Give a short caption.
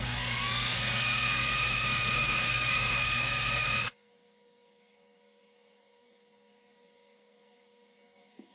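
xTool D1 Pro laser engraver starting a job: steady machine noise.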